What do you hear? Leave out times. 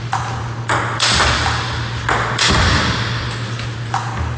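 Table tennis ball struck hard by rubber paddles and bouncing on the table in a forehand smash drill.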